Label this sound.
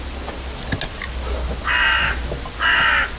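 bird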